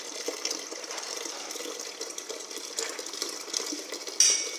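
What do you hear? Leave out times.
Oil pouring in a thin gravity-fed stream from a vending machine's nozzle into a plastic can, a steady splashing trickle.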